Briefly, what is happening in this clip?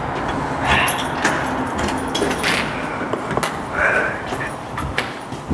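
Scattered clicks and knocks over a rustling, handled-microphone noise, with a few faint distant voices, while a cut Christmas tree is carried along a hallway.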